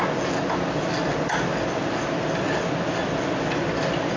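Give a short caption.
Scattered, irregular light metallic clicks and ticks as a screwdriver works the screws of a door latch catch (strike plate) and the plate shifts against the frame, over a steady low hum.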